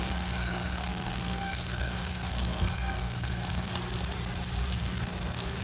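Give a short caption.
Steel being arc welded: the welding arc crackles and sizzles steadily as a pipe handle is welded on, over a steady low hum.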